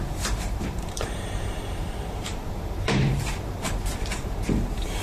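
A few soft clicks and one louder knock about two and a half seconds in, with a smaller knock near the end.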